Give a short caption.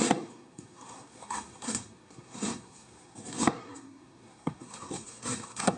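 Butcher knife shaving the fibrous husk off a young coconut.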